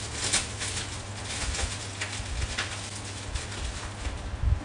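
Plastic bubble wrap crinkling and rustling as a small parcel item is unwrapped by hand, in irregular crackles that are busiest in the first few seconds and thin out toward the end.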